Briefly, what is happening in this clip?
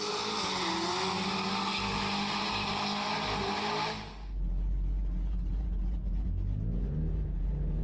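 Turbocharged Mazda Miata four-cylinder and another car revving through a tandem drift, with tires squealing.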